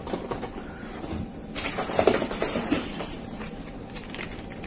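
Cosmetic products and their packaging being handled and rummaged through, with scattered light clicks and knocks and a stretch of rustling about two seconds in as the next small cardboard boxes are picked out.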